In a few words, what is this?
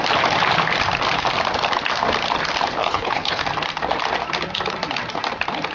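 applause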